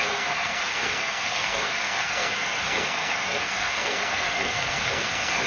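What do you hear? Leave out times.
LNER A4 steam locomotive Sir Nigel Gresley hissing steam steadily.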